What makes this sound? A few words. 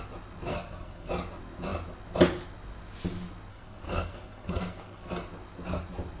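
scissors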